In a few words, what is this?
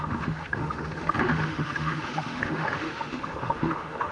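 water splashing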